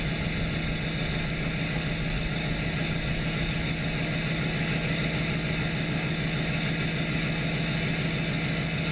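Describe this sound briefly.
2012 LML Duramax 6.6-litre V8 turbo-diesel idling cold through a 5-inch straight pipe to an 8-inch axle dump, a loud, steady, fast-pulsing exhaust note.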